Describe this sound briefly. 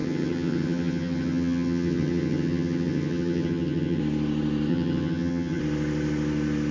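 Jeep Gladiator's V6 cold-starting through a newly fitted Rough Country dual cat-back exhaust.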